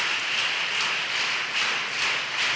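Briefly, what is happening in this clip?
Concert-hall audience applauding.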